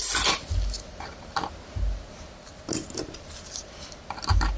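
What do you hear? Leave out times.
Small hand tools clicking and tapping on a smartphone as it is taken apart, in many irregular light clicks.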